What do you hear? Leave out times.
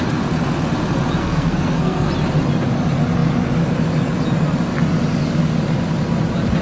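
JCB 3DX backhoe loader's diesel engine running steadily as the machine drives slowly over a dirt road.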